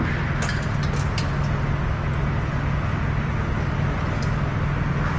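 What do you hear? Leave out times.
A steady low mechanical hum.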